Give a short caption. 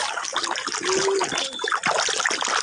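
A dense mass of hybrid magur (walking catfish) thrashing at a pond's surface: continuous, irregular splashing and sloshing of water.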